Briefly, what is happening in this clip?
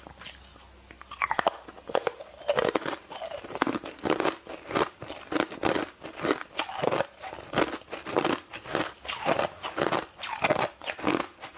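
Biting and chewing a thin disc of hard ice dusted with matcha powder: a rapid, continuous run of sharp crunches.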